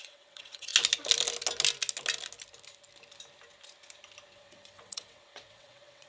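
Mini twin-shaft shredder's steel cutter blades crunching up a Hot Wheels toy car. A dense run of sharp cracking starts about a second in and lasts about a second and a half, then comes a scattering of single clicks as the last fragments go through. Under it all the shredder's motor hums steadily.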